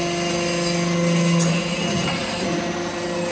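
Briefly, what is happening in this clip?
Hydraulic scrap-metal briquetting press running.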